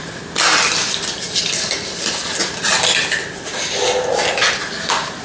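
Cardboard box of a plastic 4x4 puzzle cube being opened by hand: a run of sharp clicks and rustles as the flaps are worked and the cube is pulled out, the loudest click about half a second in.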